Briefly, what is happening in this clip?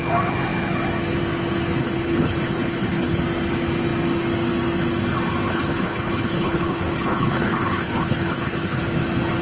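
Window-cleaning robot's suction fan running steadily with a constant whir and hum as the robot crawls over the glass pane.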